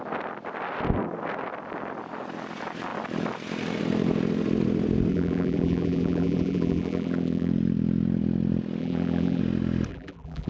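Sport motorcycles pulling up close by. One engine runs at a steady idle, then cuts off suddenly about ten seconds in.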